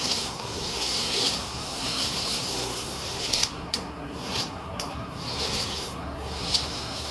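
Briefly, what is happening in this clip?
Night insects chirping in a steady, pulsing chorus.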